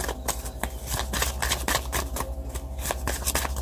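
A deck of tarot cards being shuffled by hand: a steady run of quick, irregular card clicks.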